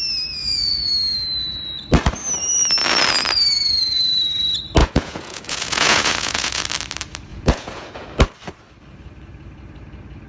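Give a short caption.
Patriotic Dominance 10-shot 500g firework cake firing.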